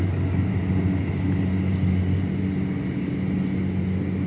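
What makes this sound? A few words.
combine harvester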